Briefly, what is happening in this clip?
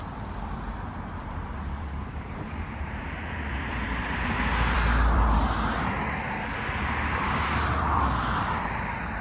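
Road traffic.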